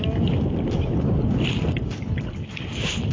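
Wind rumbling on the microphone over open water, with small splashes, drips and clicks as a wet gill net is pulled hand over hand out of the water into a small boat.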